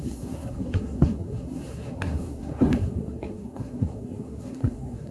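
A spoon against a plastic food bowl, giving a handful of light, scattered clicks and taps, about seven spread irregularly, over a low steady background hum.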